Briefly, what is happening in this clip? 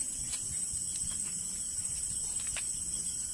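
A steady, high-pitched chorus of night insects such as crickets, with a few faint clicks.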